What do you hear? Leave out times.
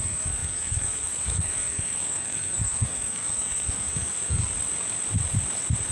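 Steady high-pitched chorus of insects, with a faint even pulsing above it, and soft low bumps now and then.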